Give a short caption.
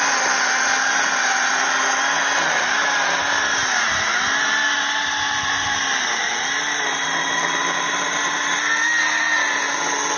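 Kobalt 40V brushless cordless electric chainsaw cutting into a downed oak log, its motor whine dipping in pitch now and then as the chain loads up in the wood.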